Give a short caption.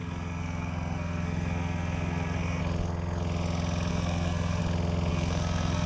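Walk-behind gasoline lawn mower running steadily at a constant pitch while cutting grass.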